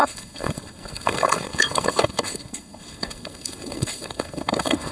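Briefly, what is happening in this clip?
Hand work in a car's engine bay: scattered light clicks, knocks and rustling as hoses and parts are handled.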